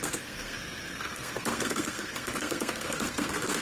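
Typing on the Acer Aspire Switch 11's detachable keyboard dock: a run of light key clicks, a few at first, then after a short lull quicker and steadier through the rest.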